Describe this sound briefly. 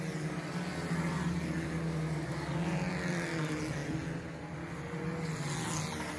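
Several banger racing cars' engines revving hard as they race past, the engine pitch rising and falling as they drive through the bend.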